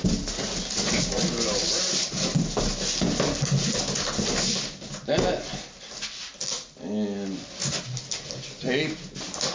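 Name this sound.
packing tape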